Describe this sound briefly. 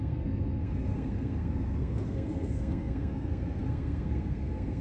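Steady cabin noise of a jet airliner in flight on its descent to land: rushing air and engine noise over a deep rumble, with a constant engine hum.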